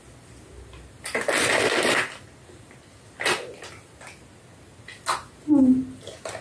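Plastic snack packet crinkling as it is handled, then a few sharp clicks as scissors are brought to it to cut it open, with a short voice sound near the end.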